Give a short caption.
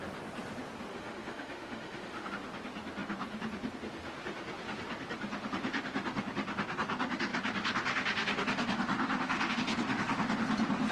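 Stanier 8F 2-8-0 steam locomotive No. 8274 approaching under steam, growing steadily louder as it nears and passes close by. Its coaches follow with a fast, steady clickety-clack of wheels over the rail joints.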